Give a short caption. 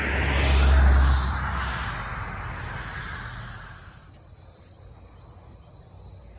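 Steady high-pitched insect chorus, crickets or katydids, with a vehicle passing on a road.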